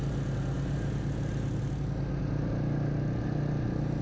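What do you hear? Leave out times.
ATV engine running steadily at trail speed.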